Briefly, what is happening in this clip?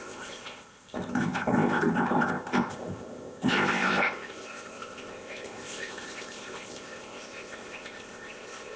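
Aldi front-load washing machine filling with water.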